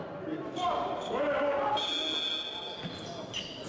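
Live basketball game in a large, echoing gym: a ball bouncing on the hardwood court amid players' and spectators' voices, with a steady high squeal lasting about a second halfway through.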